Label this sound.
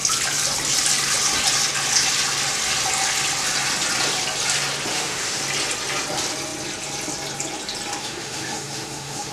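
pouring water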